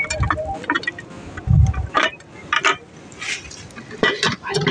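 Pressure cooker and stainless steel pot knocking and clinking together as cooked dal is emptied from one into the other: a string of sharp metal knocks, with two dull thuds in the first two seconds.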